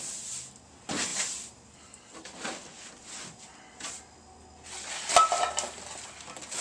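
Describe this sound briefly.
Hand brush sweeping spilled garbage across a hard floor into a dustpan in short, irregular strokes, with empty tin cans knocking and clattering as they are picked up.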